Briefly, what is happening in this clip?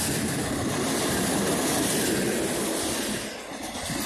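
Freight cars of a passing train rolling by close at speed: steel wheels running on the rails in a loud, continuous rumble.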